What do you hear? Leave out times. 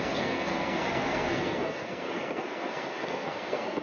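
A freight train's covered sliding-wall box wagons rolling past, their wheels rumbling and clacking steadily on the rails, with a faint steady high squeal from the wheels.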